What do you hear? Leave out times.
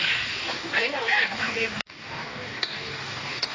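Busy street-food stall sounds: a metal spatula scraping and stirring food sizzling in a steel wok.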